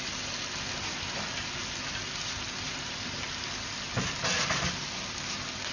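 Butter sizzling with a steady hiss in a large stainless pot under sliced mushrooms and chopped onion as they begin to sauté. A few brief knocks and scrapes about four seconds in as the cutting board is tipped against the pot.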